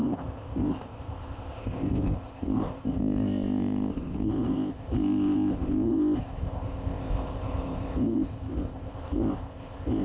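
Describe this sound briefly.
2015 Beta 250RR two-stroke enduro bike engine under hard riding.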